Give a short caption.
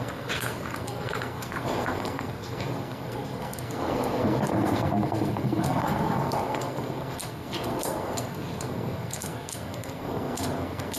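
Stainless-steel worm-drive hose clamps being handled and adjusted on a silicone hose: irregular small metallic clicks and ticks.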